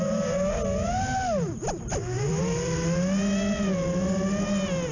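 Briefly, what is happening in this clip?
FPV racing quadcopter's brushless motors and propellers whining, heard from on board. The pitch rises and falls with the throttle.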